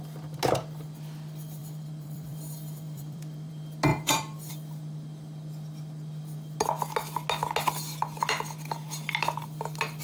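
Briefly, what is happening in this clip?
Kitchenware clinking as ground herbs are emptied from a stainless steel spice grinder cup into a glass mixing bowl and stirred with a wooden spoon.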